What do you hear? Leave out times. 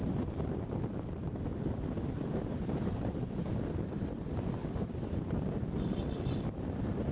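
Steady wind noise buffeting the microphone over the low rumble of a bus driving along a road.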